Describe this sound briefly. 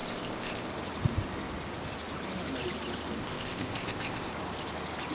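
Common house martins twittering, a scatter of short, high chirps over a steady background hiss.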